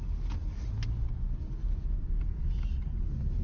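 Car running, heard from inside the cabin: a steady low rumble, with two sharp clicks about half a second and half a second in.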